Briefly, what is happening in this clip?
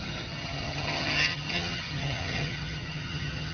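2014 KTM 250 XC-W two-stroke dirt bike engine under hard riding, its revs repeatedly rising and falling back as the throttle is worked.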